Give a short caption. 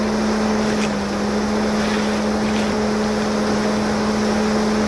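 Steady machine hum held at one constant pitch throughout, with a rushing noise over it and only small dips in level now and then.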